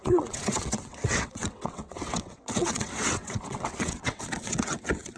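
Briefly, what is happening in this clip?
Cardboard packaging and plastic wrapping being handled, with irregular crinkling, rustling and small knocks as the helmet is worked out of its box.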